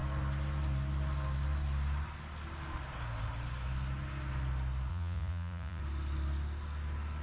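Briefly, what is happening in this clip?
Diesel engine of a John Deere 320D skid steer running under work, a steady low drone whose pitch drops and rises several times as the machine changes speed.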